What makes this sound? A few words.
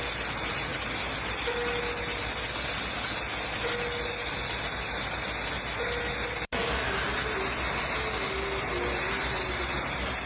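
hiss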